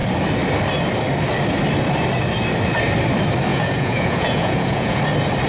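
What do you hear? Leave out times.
Freight train of covered wagons hauled by VR Class Dv12 diesel locomotives rolling past at close range: a steady, loud rumble and clatter of wheels on the rails.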